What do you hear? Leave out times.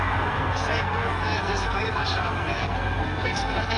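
Cricket stadium crowd noise, a steady din of many voices with scattered shouts and indistinct talk, over a constant low hum.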